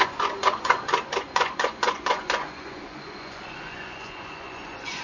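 Eggs being beaten with a fork in a cup: quick, even clinks, about four to five a second, which stop after about two and a half seconds. Then comes a faint steady sizzle of oil and egg in a frying pan, growing slightly louder near the end.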